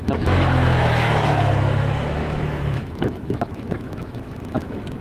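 A motor vehicle's engine and road noise swell suddenly and fade away over about three seconds, like a vehicle going past close by. A few light clicks follow.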